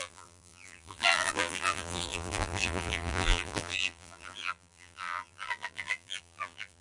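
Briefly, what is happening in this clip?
A flock of young American Bresse chickens clucking and calling in short, scattered notes.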